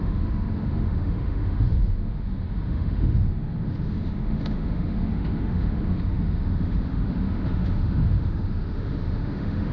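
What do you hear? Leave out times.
Cabin noise of a 2020 Mazda CX-30 AWD, with its 2.5-litre four-cylinder, driving at highway speed: a steady low rumble of road, tyre and engine noise. A faint whine climbs slowly in pitch, and a few soft thumps come from the road surface.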